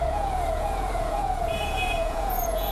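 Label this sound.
siren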